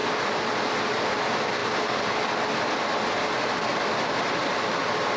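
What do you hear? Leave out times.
Laser cutting machine running as it cuts into stone tile: a steady rush of air with a constant hum.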